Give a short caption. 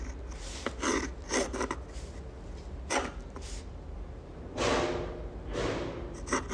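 Pen writing on textured sketch paper: a uni-ball Fine pen's nib scratching across the paper in quick strokes and loops, with a few sharp ticks.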